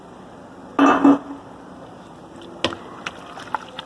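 Wooden spoon knocking against a cooking pot full of noodles and vegetables while stirring: one louder knock about a second in, then a few light clicks near the end.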